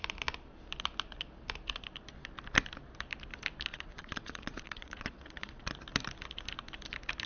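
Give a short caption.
Typing on a computer keyboard.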